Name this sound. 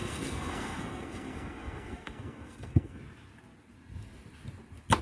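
knife chopping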